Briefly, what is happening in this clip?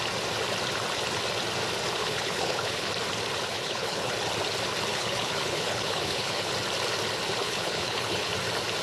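Shallow, partly iced-over brook babbling and splashing over rocks, a steady, even rush of water.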